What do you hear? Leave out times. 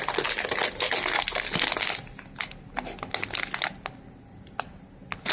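Plastic Orion Choco Pie wrappers and other candy packets crinkling as hands rummage through and handle them, in irregular bursts with short pauses.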